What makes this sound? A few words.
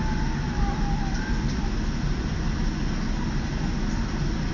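puppy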